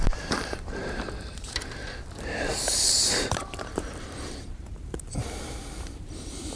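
A sharp click just after the start, then a short breathy hiss about two and a half seconds in and another small click, over faint rustling as a fish is worked free of a mesh landing net.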